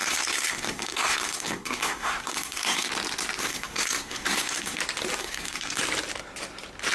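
Packets of spare drone propellers being opened and handled: irregular rustling of the packaging with scattered small clicks, one sharp click about two and a half seconds in standing out as the loudest.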